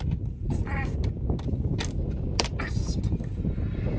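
Irregular metallic clicks and clinks of hands and tools working at a snowmobile's chaincase and sprocket, over a steady low rumble.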